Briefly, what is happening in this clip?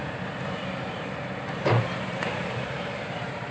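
Kobelco SK200-8 Super XM hydraulic excavator's diesel engine running steadily while it digs, with several sharp knocks from the working bucket and arm.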